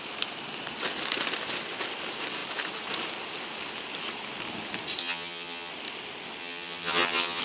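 Fatwood shavings burning hard in a stainless-steel IKEA hobo stove: a steady rush of flame with scattered crackles and pops, the crackling growing denser and louder near the end.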